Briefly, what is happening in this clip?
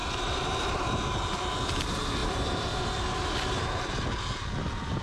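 Sur-Ron Light Bee electric dirt bike under way: its motor and drivetrain whine, rising and falling in pitch as the speed changes, over a heavy low rumble.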